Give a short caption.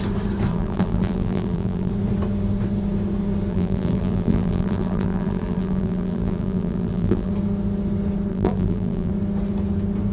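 Bus engine and drivetrain heard from inside the bus.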